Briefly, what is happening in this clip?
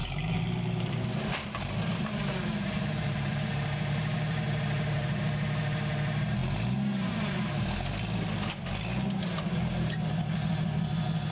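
Jeep engine running at low revs.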